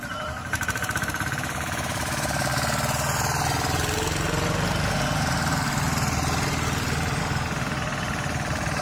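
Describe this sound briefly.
Small single-cylinder engines of two-wheel tractors (motokultivators) pulling trailers, chugging as they drive past one after another; the sound swells and fades several times as each one nears and passes.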